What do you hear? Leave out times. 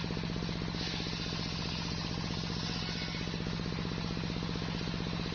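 Belt-driven circular saw bench run by an engine with a steady, fast thumping rhythm.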